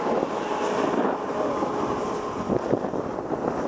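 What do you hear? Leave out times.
Wind rushing over an action camera's microphone with the scraping hiss of edges carving on packed snow during a run down a groomed slope, with a few small knocks from bumps along the way.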